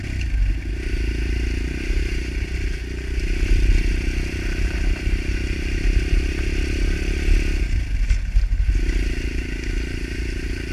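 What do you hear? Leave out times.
Pit bike engine running as it rides over a gravel track.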